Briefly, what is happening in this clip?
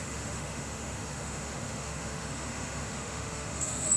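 2005 International 4300 truck's diesel engine running steadily while the knuckle boom's hydraulics swing the boom and open the grapple.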